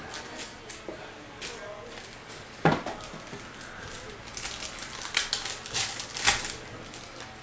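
Trading-card box and pack being handled: a few light clicks, a sharp knock about three seconds in, then a run of crinkling and clicking as the pack is opened and the cards slid out.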